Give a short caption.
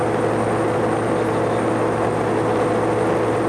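Pilatus PC-12's single Pratt & Whitney PT6A turboprop and propeller, heard inside the cabin: a loud, steady drone with a few held tones over rushing noise.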